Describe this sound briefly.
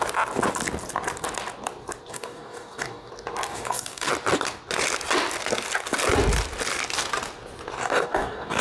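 Cardboard and plastic packaging being handled and opened: crinkling, rustling and scraping of card and a plastic bag.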